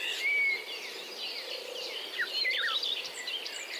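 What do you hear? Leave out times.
A chorus of wild birds chirping and whistling, many short notes sliding up and down, over a steady background hiss.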